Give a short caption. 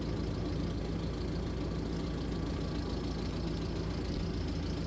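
A Mercedes-Benz van's engine idling steadily, a low even hum with no change in speed.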